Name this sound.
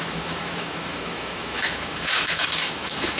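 plastic wrapper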